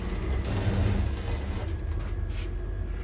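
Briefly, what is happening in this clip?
Handheld angle grinder with an abrasive disc cutting into a steel gate frame, a steady hissing grind, to open a hole for a lock.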